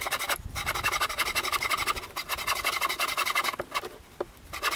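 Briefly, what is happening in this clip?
A hand tool cutting into a debarked wooden pole makes a loud rasping.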